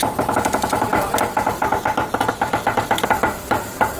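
Steel cleaver rapidly chopping grilled kokoreç (sheep intestine) on a wooden board: a quick, even run of sharp knocks, about five a second, easing off briefly near the end.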